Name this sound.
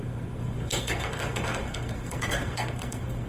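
wire cutters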